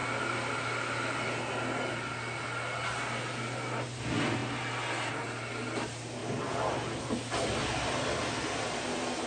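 Carpet-cleaning extractor drawing suction through its wand and long vacuum hose with a steady drone and hiss. The sound shifts every second or two as the wand is pushed and pulled across the carpet.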